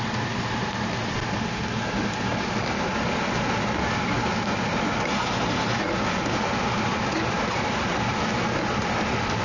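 Pieces of spicy rib meat sizzling on a wire-mesh grill over charcoal, over a steady low rumble, with a few sharp clicks of metal tongs and spatula against the grill mesh as the meat is turned. The sizzle grows hissier about halfway through.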